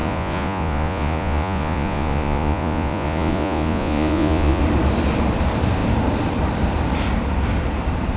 Vila Madalena - R. Dr. Paulo Vieira, 010 - Sumarezinho, São Paulo - SP, 01257-010, Brasil - Metrô Vila Madalena
#SaoPaulo #SP #Metro #VilaMadalena #Vila #Madalena #Underground #Subway
São Paulo - SP, Brazil